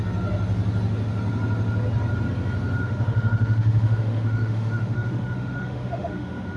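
Double-deck passenger train pulling out of the station, its locomotive and cars running with a steady low hum and a faint high whine. The hum swells around the middle and eases off toward the end as the train moves away.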